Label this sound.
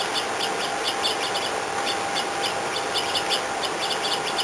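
songbird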